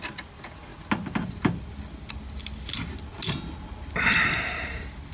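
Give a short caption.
Small metallic clicks and taps from crimping pliers and a butt connector being worked onto a wire inside an appliance's sheet-metal housing.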